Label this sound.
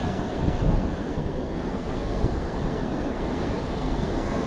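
surf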